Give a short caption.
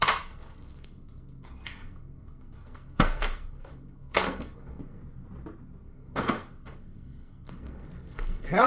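Hockey-card packs and a metal card tin being handled and opened: foil wrappers crinkling and tearing, with scattered sharp clicks and taps as the tin and card stacks are handled.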